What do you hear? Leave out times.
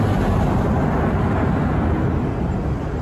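Heavy box truck passing close, its engine and tyres making a steady road noise.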